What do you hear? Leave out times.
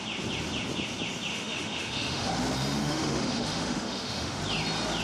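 Linde forklift engine revving up and settling back several times as the truck drives and works its hydraulic paper roll clamp.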